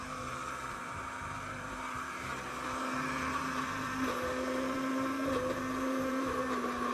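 Countertop jug blender running, crushing ice with orange, grapefruit, apple and strawberries into a smoothie. A splash of water has just gone in to help the blades catch the ice. It grows louder about three seconds in, and its motor pitch changes about a second later.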